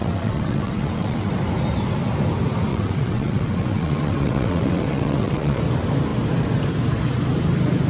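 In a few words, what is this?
rumble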